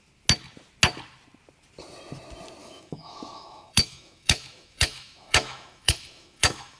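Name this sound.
hammer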